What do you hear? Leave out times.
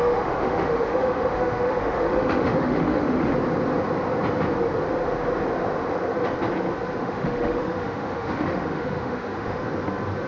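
Kobe Electric Railway 3000 series electric train running, heard from the driver's cab.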